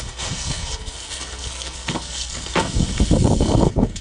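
Long-handled shovel working soil in an old bathtub, with a few scrapes and knocks, under wind rumbling on the microphone that is heaviest in the last second.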